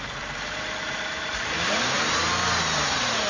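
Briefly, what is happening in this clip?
2018 Toyota Camry XSE's 3.5-litre V6 idling with the hood open.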